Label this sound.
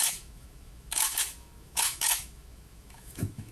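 toy buckle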